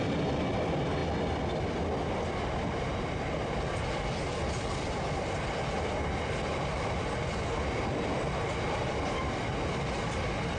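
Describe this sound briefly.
Freightliner Class 66 diesel locomotive with its EMD two-stroke engine running steadily as it passes.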